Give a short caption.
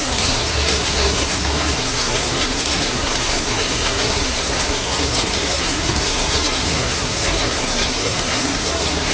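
Okra, potato and spice paste sizzling steadily in a frying pan, over a steady hum.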